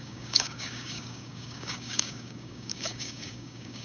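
Baseball cards in clear plastic sleeves being handled and flipped through: soft sliding with a few sharp clicks of card edges, the sharpest about four seconds in, over a steady low hum.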